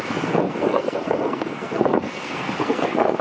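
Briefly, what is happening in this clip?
Field sound of heavy military vehicles and equipment running steadily, with faint, indistinct voices. The sound changes abruptly several times, where shots are cut together.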